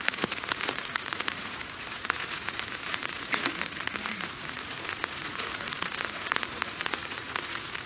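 Rain pattering steadily: a constant hiss sprinkled with many small, irregular drop ticks.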